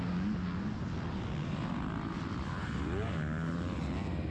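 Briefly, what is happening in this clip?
Motocross bike engine heard onboard, revving up and down as the throttle is opened and shut over and over through the lap.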